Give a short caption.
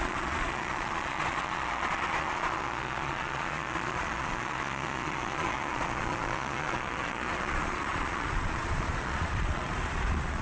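Jet airliner engines running.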